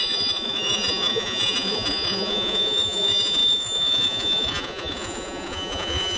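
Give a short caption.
Intermodal freight train's steel wheels squealing against the rail as the cars roll past, several high tones shifting and changing over the steady running noise of the train.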